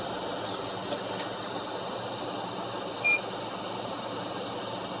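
Steady fan-like hum and hiss from running equipment, with a short high-pitched beep about three seconds in.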